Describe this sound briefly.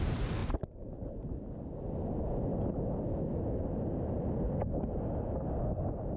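Loud, steady rush of whitewater rapids heard from a kayak running them, with water splashing around the boat.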